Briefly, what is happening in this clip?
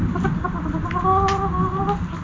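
Backyard hens clucking.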